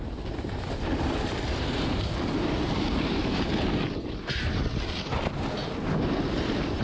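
Wind rushing over the microphone with a snowboard sliding and scraping over packed snow at speed, a steady, loud rushing noise with a few brief changes in the middle.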